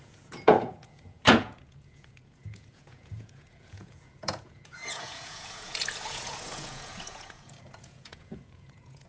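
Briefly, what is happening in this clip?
Kitchen sounds from a film.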